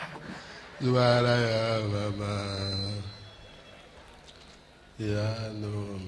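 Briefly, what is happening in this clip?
A man's voice through a microphone making drawn-out wordless sounds.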